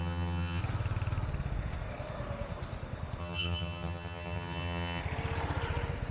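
Motorcycle engine running steadily under way, heard from the rider's seat. A short horn toot sounds about three and a half seconds in.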